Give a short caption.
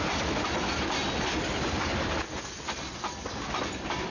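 Tank cars of a CSX manifest freight train rolling past close by: a continuous loud rumble of steel wheels on rail, with clattering over rail joints and now and then a wheel squeal.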